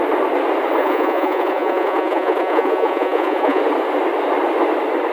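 Passenger train coaches passing at speed: a steady rushing noise of wheels on the rails, fading near the end as the tail of the train goes by.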